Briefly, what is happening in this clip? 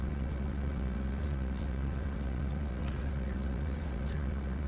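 An engine running steadily with a slow, even throb.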